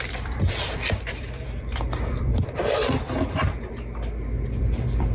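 Hands handling trading cards: soft rustling and scattered light taps, with a short scuffing rustle about two and a half seconds in.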